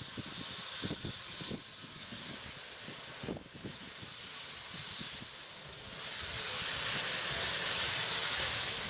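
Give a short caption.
Ivatt Class 2 2-6-2 tank locomotive moving off at low speed, steam hissing loudly and steadily from its open cylinder drain cocks.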